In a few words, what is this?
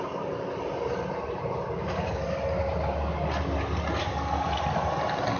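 track loader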